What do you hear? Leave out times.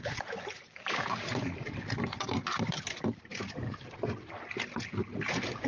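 Kitchen knife cutting onion and tomato on a wooden cutting board: irregular sharp clicks and knocks of the blade, over a steady background noise.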